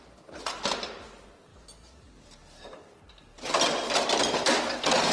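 Heavy steel tractor gearbox parts (gears, shafts and the gear-shift top cover) clanking and scraping against each other as they are lifted and moved. There are a few clanks near the start, then a longer stretch of rattling clatter in the second half.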